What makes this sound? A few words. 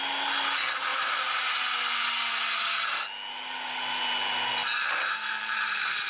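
belt grinder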